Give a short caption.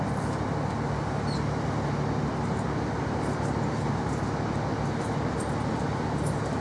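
Steady running noise heard from inside a moving passenger train carriage, a constant rumble with a low hum beneath it and a few faint light ticks.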